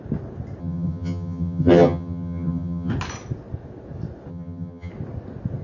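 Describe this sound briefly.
Hand pop-rivet gun being squeezed stroke by stroke on a long rivet set into a plastic kayak hull, giving a few sharp clicks.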